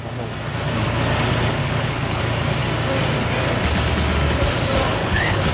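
Steady low machinery hum and drone inside a styrofoam factory, with a faint short chirp or two near the end.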